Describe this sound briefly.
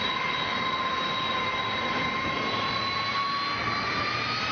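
Boeing 747 freighter's jet engines spooling up for takeoff.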